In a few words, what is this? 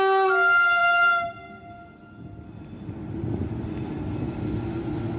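freight train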